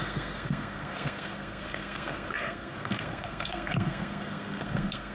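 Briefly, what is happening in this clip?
Scattered light clicks and knocks of small objects being handled.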